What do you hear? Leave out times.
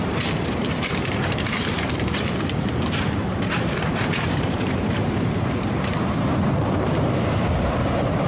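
Wind buffeting the microphone over the wash of sea surf.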